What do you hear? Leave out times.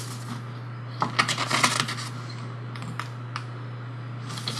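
Pages of a glossy photo book being turned and handled: soft paper rustles and slides in a few short clusters, over a steady low hum.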